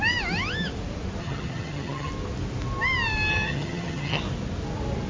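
Rose-ringed (Indian ringneck) parakeet giving a few short, faint whistled calls that dip and rise in pitch, sounding somewhat like a cat's meow.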